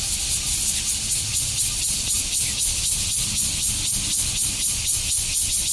Fugang, Yangmei City, Taoyuan County - Cicadas
In a disused factory, Cicadas., Train traveling through, Distant thunder hit, Sony PCM D50 + Soundman OKM II
Taoyuan County, Taiwan